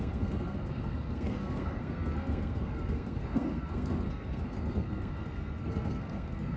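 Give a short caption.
Electric local train running between stations, heard from inside the front car. A steady rumble of wheels on rail, with faint thin steady tones above it and light clicks now and then.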